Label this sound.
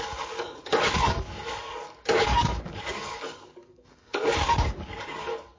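generator recoil starter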